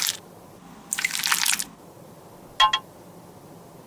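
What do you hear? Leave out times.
A metal spatula scraping and cutting a lipstick bullet in many short, crunchy strokes. A few sharp clicks come in between as lipstick pieces drop into glass beakers.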